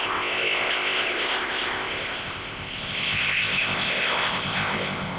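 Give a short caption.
Boeing 747's four jet engines at takeoff power as the aircraft runs down the runway and climbs away.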